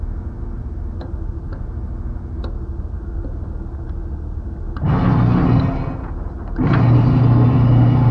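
Low steady rumble. About five seconds in, an electric target-carrier motor starts with a loud steady hum, cuts out briefly, then runs again as it moves the paper target along its overhead rail.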